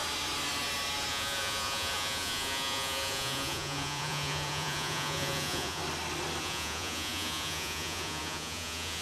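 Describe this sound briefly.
Small corded angle grinder with a cut-off disc cutting through the fiberglass of an aircraft engine cowling, trimming it along a marked line: a steady motor whine over a gritty cutting hiss.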